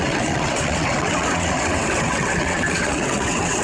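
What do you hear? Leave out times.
Steady mechanical drone of a mobile wood chip screening plant running, its conveyors discharging chips onto piles.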